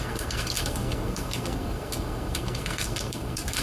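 A sealed foil trading-card booster pack and cards being handled: a quiet, irregular scatter of small crinkles and clicks, most of them close together near the end.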